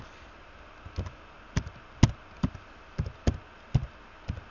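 Computer keyboard keys pressed one at a time at an unhurried pace, about two clicks a second, as a string of digits is typed.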